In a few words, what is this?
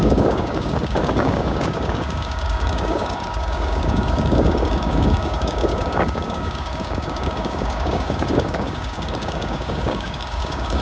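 diesel locomotive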